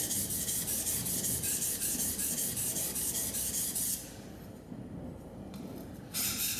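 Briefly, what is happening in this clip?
Steel plane iron from a Record No. 4 plane stroked freehand back and forth on a Norton Crystolon silicon carbide oil stone wetted with sewing machine oil: a high-pitched, gritty rasp of steel on abrasive stone. It comes in four bouts of rapid strokes with short pauses between them, the third bout a little softer.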